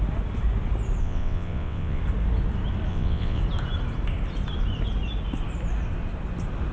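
Outdoor park-edge ambience: a steady low rumble of distant traffic, with sharp clicks every half second or so and a few short bird chirps.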